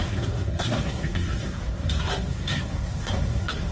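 Night-market background: a steady low rumble with a handful of sharp clinks and scrapes, like utensils working dishes or pans.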